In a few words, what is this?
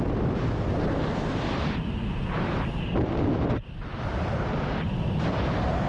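wind noise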